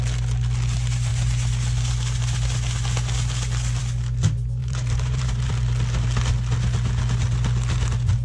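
Plastic zip-top bag rustling and crackling as walleye pieces are shaken in cornflake crumbs to coat them, with a brief pause about halfway. A steady low hum runs underneath.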